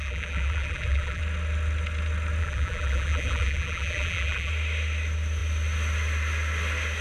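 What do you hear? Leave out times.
Yakovlev Yak-52's nine-cylinder radial engine and propeller running in flight, heard from a wing-mounted camera with steady wind rush over the microphone.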